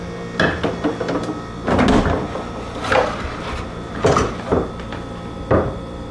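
Irregular knocks and light clunks, about six in the space of a few seconds, the loudest about two seconds in: a cardboard pizza box being pulled from a refrigerator, carried and handled.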